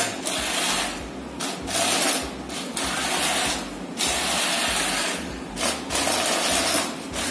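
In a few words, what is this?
robot motor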